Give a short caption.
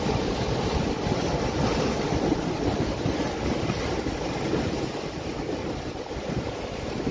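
Surf breaking and washing over and around black volcanic rocks: a steady rush of water that swells and eases slowly.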